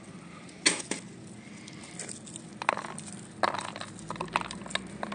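Walnut kernels being picked up and broken apart by hand, the pieces dropping onto a steel plate: irregular dry crackles and small clicks.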